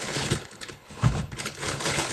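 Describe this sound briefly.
Plastic food packaging crinkling and rustling in the hands: a digestive biscuit packet and a bag of raisins.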